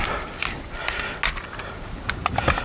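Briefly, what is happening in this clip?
Clicks, knocks and scrapes of a plastic quart bottle of motor oil being handled and its cap opened.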